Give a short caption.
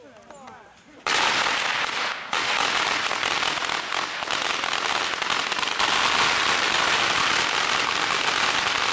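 A large ground firework, most likely a long string of firecrackers, going off in a dense, rapid, unbroken run of cracks and pops.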